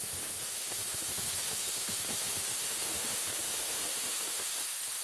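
Aluminium stovetop pressure cooker whistling: steam hissing out past the weight valve with a fast fluttering rattle. This is its first whistle, the sign that full pressure has been reached. It cuts off suddenly near the end.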